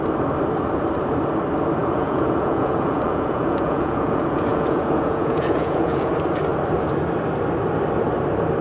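Steady road and engine noise inside the cabin of a car driving at an even speed, with a faint steady hum.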